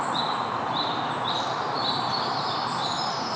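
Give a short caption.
Woodland birdsong.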